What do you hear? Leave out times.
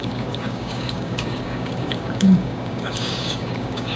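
Close-miked eating sounds of baked chicken and corn on the cob being chewed and bitten: scattered wet mouth clicks and smacks with a few short breaths.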